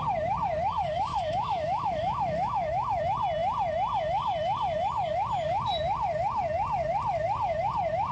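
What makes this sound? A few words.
siren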